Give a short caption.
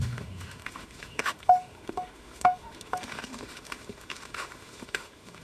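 A metal ladle working fish pieces in a plastic strainer held over a large aluminium pot of boiling fish broth: scraping and dripping.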